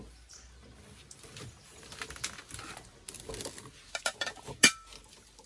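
Rice being scooped from a metal cooking pot: spoon scrapes and small clinks, with a sharp metallic clink that rings briefly about five seconds in.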